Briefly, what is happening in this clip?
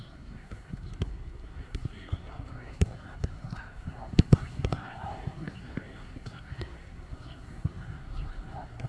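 Footballs being kicked on a grass pitch: sharp thuds of boot on ball at irregular intervals.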